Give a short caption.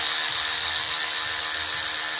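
Cordless electric ratchet undoing a coil pack retaining bolt.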